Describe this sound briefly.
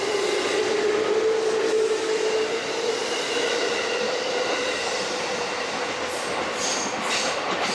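JR West electric train pulling away.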